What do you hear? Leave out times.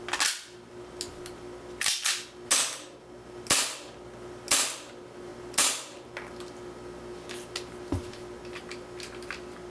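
Tokyo Marui Hi-Capa 5.1 gas blowback airsoft pistol firing single shots.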